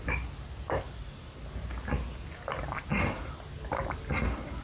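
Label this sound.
swallowing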